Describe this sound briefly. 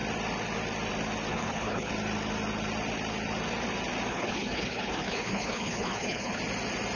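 Diesel engines of a JCB 3DX backhoe loader and a tractor running steadily, a constant engine note without breaks.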